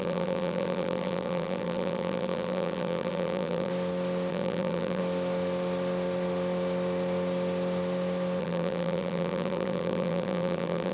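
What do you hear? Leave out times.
Boat's outboard motor running at a steady speed, one even drone that holds its pitch throughout.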